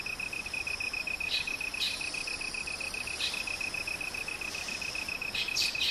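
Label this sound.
cricket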